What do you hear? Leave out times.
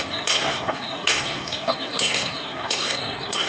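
Metal spatula clinking and scraping against a wok at irregular intervals as chopped tomatoes are stirred and sautéed in hot oil.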